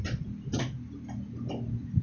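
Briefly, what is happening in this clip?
Scattered light clicks and taps, about half a dozen, irregularly spaced, as objects are picked up and handled on a desk, over a faint low hum.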